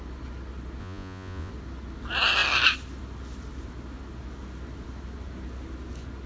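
Blue-and-gold macaw giving one short squawk, about half a second long, around two and a half seconds in.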